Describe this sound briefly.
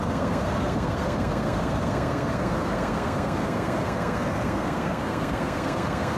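Ocean surf breaking and washing up a sandy beach.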